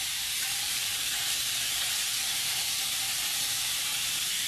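Spray bottle misting water onto hair in one steady, unbroken hiss.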